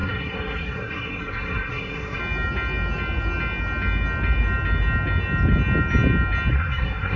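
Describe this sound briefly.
Railroad crossing bell ringing steadily while an approaching Amtrak EMD F59PHI locomotive sounds its horn for the crossing.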